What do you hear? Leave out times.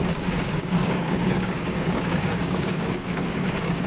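A fishing boat's engine running steadily with a constant low hum and hiss.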